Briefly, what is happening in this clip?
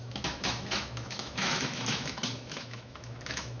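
Builder's paper rustling and crinkling while a pencil scratches along it, tracing an outline.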